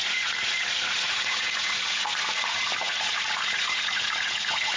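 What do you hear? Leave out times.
Steak searing in hot oil in a cast-iron skillet.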